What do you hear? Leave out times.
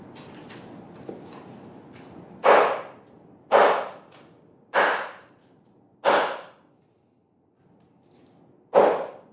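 Kitchen knife chopping through a roast chicken onto a wooden cutting board.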